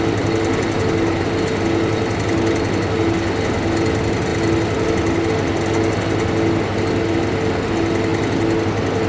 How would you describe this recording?
recorded inside of a walk-in fridge. a room in a basement which is a big fridge for storing products for a restaurant. recorder was placed right below the cooling unit. you can hear the swish and rattle of the fan. (sony d50 internal mics)